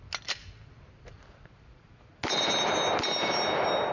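A couple of light clicks, then a 10mm Glock 20 Gen 4 pistol fires three shots about a second apart, starting about halfway in. Each shot is followed by steel targets ringing and a long echo.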